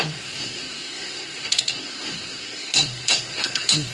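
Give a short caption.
Ratchet wrench tightening engine mounting bolts: three short runs of fast ratcheting.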